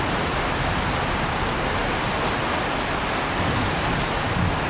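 Steady, loud rush of heavy thunderstorm rain falling.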